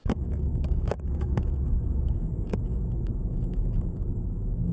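Car engine and road noise heard inside the cabin while driving, a steady low rumble that begins about a quarter second in. Several sharp clicks sound over it.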